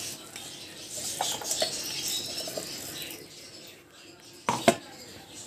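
Coarse ground dal paste being scraped and pushed out of a steel mixer-grinder jar into a bowl: soft scraping and rustling, then two sharp knocks a little after four seconds in.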